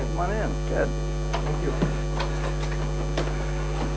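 Steady electrical mains hum, with faint distant voices and a few soft clicks beneath it.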